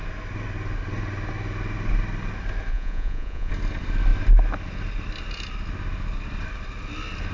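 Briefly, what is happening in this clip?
Honda Africa Twin motorcycle engine running steadily as it is ridden along a rough dirt trail.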